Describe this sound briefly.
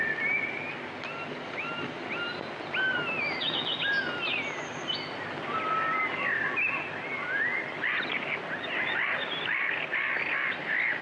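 Birds calling: a string of short whistled chirps that rise and fall.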